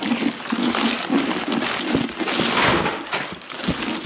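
Rustling and handling noise from packages being gathered and carried, with scattered knocks and bumps and a louder rustle about three seconds in.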